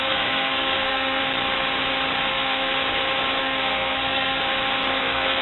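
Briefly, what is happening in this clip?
Steady static hiss with a constant electrical hum and its overtones, unchanged throughout: the empty audio channel of an analog FPV video link recorded on the DVR, not the quadcopter's motors.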